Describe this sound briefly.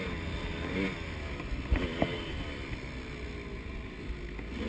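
KTM 200 XC two-stroke dirt bike engine revving up and down under hard riding, its pitch rising and falling constantly. Frequent sharp knocks cut through as the bike bounces over the rough trail.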